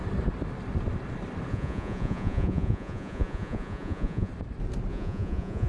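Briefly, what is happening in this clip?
Strong, gusty wind from a severe thunderstorm's outflow buffeting the microphone, a loud, uneven low-heavy noise that swells and dips.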